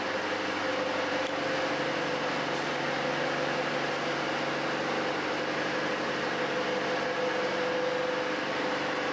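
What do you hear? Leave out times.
Large diesel generator set running steadily at constant speed, a dense engine drone with several steady tones.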